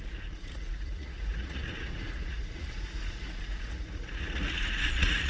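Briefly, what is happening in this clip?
BMW R1200GS Adventure flat-twin engine running at low speed while the motorcycle rides over a rough, rocky dirt track, with a steady low rumble and wind noise on the helmet microphone.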